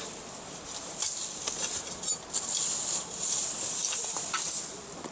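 Footsteps crunching on loose broken stone, a few separate crunches, over a high steady buzz of insects that swells in the middle.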